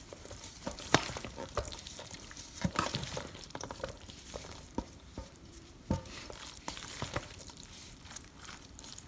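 Wooden spatula stirring mayonnaise-dressed rotini pasta salad in a stainless steel bowl: wet squishing and scraping, with a few sharp knocks of the spatula against the bowl.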